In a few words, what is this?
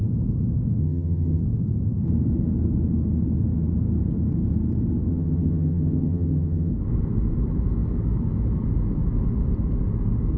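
vehicle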